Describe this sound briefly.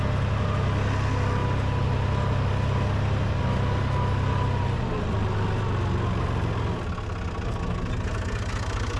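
Fiat Someca 500 tractor's diesel engine running steadily while pulling a plough through soil.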